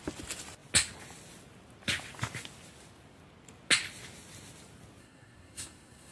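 Flat stones being set and knocked against one another while stacking a dry-stone wall: a few scattered sharp clacks, the loudest about a second and a half and three and a half seconds in.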